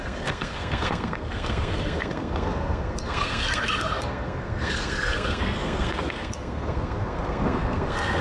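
Spinning reel cranked steadily as a hooked fish is reeled in, over a steady rushing noise, with a few clicks near the start.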